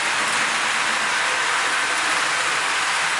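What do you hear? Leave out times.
Model train running: a steady hiss of small wheels rolling on model track with a faint, even motor whine, as a model electric locomotive hauls a long string of tank wagons.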